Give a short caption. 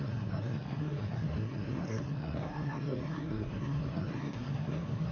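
A steady low drone.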